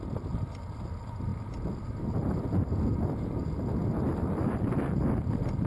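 Wind buffeting the microphone of a handlebar-mounted GoPro Hero 2 on a moving bicycle: a steady low rumble that grows louder from about two seconds in.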